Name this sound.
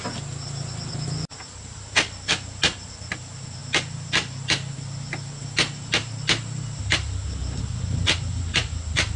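knocking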